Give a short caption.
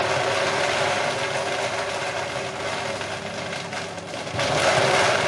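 An electric foam shredding machine running steadily as it chops foam scraps into crumbs.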